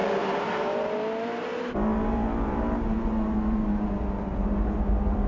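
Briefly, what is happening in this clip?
Honda S2000 Type-S F22C inline-four engines running at high revs as the cars pass on a race circuit, the note rising slowly in pitch.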